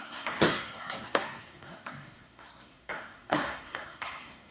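Table tennis balls clicking off bats and tables: sharp, irregular pings in quick clusters, with a quieter stretch around the middle. A few brief high squeaks sound between the clicks.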